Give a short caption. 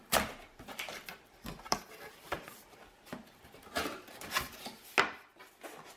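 Cardboard box being opened by hand: flaps and an inner cardboard lid lifted and rubbing, with a series of irregular knocks and scrapes.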